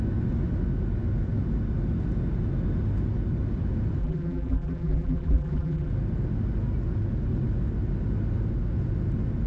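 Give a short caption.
Cabin noise over the wing of a Boeing 737-700 taxiing, its CFM56-7B jet engines running with a steady hum and whine.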